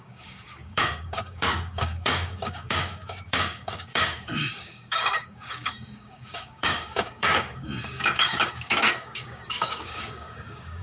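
Sharp metallic clinks, roughly two a second, stopping near the end: hand tools, a long ratchet bar and an open-end wrench, knocking against a suspension nut and bracket while it is worked loose or tight.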